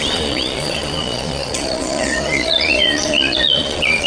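Small birds chirping, with a quick run of short high chirps starting about two and a half seconds in, over steady background noise.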